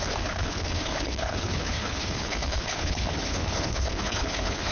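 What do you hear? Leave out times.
A British shorthair cat purring in a steady rhythm of breaths, with a few light taps and scratches from playing kittens.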